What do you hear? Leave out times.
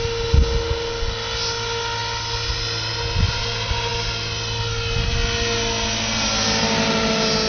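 Electric KDS 450 Pro flybarless RC helicopter spooling up.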